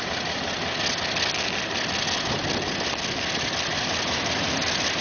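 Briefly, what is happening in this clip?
ALCO FPD9 diesel locomotive pulling a freight train away and passing close by, its engine working. Hopper wagons follow, rolling past with their wheels clattering over the rail joints.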